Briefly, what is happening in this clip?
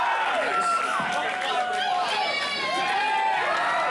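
Concert crowd cheering and whooping, many voices shouting and yelling over one another at a steady, loud level.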